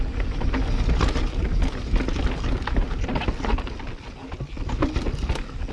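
Mountain bike riding down a wet, rough trail: a steady low rumble under frequent sharp clicks and knocks from the bike and tyres over the ground.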